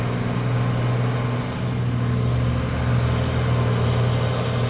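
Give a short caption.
Diesel engines of heavy cargo trucks running as they drive past close by, one after another, a steady low engine drone that shifts in pitch as each truck goes by.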